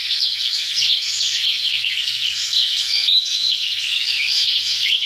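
A dense chorus of small birds chirping and twittering, many short high chirps and trills overlapping without a break.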